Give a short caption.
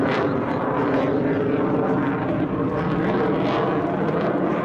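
Dassault Rafale fighter jet flying overhead with its twin jet engines running: a loud, steady jet noise whose tone slowly sweeps down and back up as the aircraft moves across the sky.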